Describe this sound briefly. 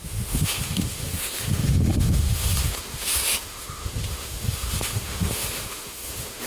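Footsteps swishing through tall grass and brushing vegetation while walking, heard as many short rustles.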